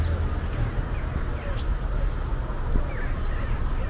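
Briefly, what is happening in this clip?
Small birds chirping in short high calls over steady outdoor ambience.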